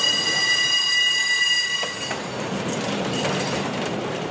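Freight cars of a CN manifest train rolling past, wheels rumbling on the rails. A steady high-pitched wheel squeal stops about two seconds in.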